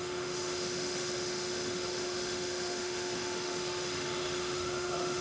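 Metal lathe running with a steady hum and one constant tone while the cutting tool takes a trial pass in the spinning stock, throwing off a stringy chip.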